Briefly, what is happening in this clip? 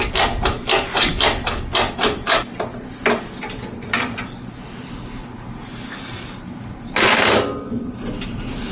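Metal tool clicks and clinks as bolts on an old engine's carburetor are worked loose by hand.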